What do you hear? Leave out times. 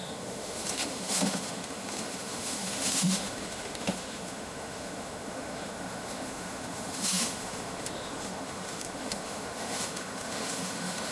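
Dry straw crackling in short sharp snaps as a Sussex hen shifts her weight on the nest while laying an egg, about seven scattered crackles over a faint steady background.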